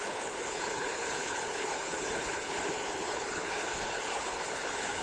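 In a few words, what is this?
passenger train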